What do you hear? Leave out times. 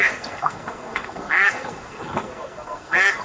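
Mallard ducks quacking.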